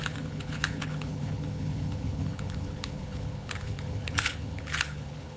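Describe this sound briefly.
Plastic pieces of a hand-built shape-mod puzzle made from a 3x3x2 Rubik's domino, clicking and clacking as its layers are turned by hand, in irregular runs of sharp clicks.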